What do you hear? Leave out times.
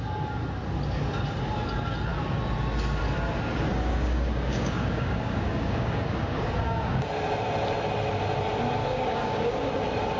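Steady background noise of motor vehicles running.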